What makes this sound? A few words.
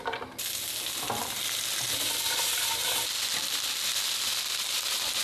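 frying pan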